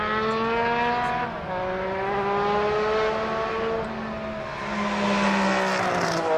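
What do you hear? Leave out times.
Singer DLS Turbo's straight-piped 700 hp twin-turbo 3.8-litre flat-six under hard acceleration.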